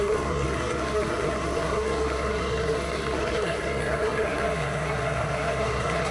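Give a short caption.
Kubota B1241 compact tractor's three-cylinder diesel running steadily, driving a side-mounted flail mower cutting grass and weeds, with a steady mechanical whine over the engine.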